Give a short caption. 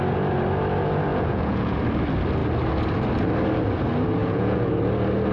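Open-wheel dirt-track race car engine at racing speed, heard from on board.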